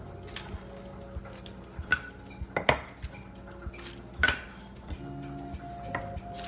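Stained wooden slats being set into a clamped wooden tray frame, knocking and clacking against the frame and each other in a run of sharp, uneven knocks, the loudest about two and a half seconds in and just under four and a half seconds in.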